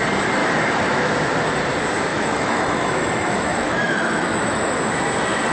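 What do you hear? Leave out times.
Steady, even din of a large indoor amusement arcade while a robot-arm ride swings its rider, with a thin constant high whine over it.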